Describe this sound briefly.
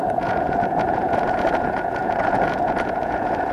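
Mountain bike riding over a rough dirt trail: a steady rolling rumble and hum with frequent sharp knocks and rattles from bumps.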